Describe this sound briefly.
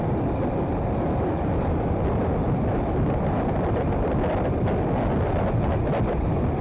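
Steady riding noise aboard a moving Yamaha N-Max scooter: a dense, even rush of wind and road noise with the engine beneath.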